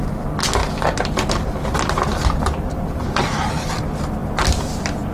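Clear plastic zip-lock bag crinkling and rustling as it is opened and handled, with two sharp clicks about half a second in and a denser stretch of crinkling near the end.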